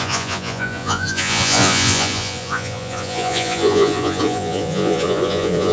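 Water running in washroom plumbing: a hissing rush swells about a second in, then settles into a steady flow with a faint hum under it.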